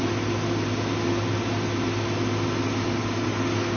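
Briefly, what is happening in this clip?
Dynapac asphalt paver's diesel engine running steadily, a constant low drone with a steady hum and no change in speed.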